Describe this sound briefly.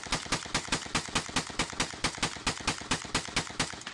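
Gunfire: one loud shot.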